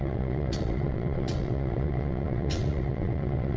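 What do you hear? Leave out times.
EMD F7 diesel locomotives passing slowly: a loud, steady low drone from their 16-cylinder two-stroke 567 diesel engines, with a thin high whine on top.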